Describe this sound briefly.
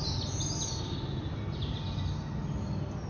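Outdoor ambience.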